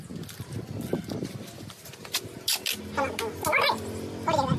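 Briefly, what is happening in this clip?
People talking in the background.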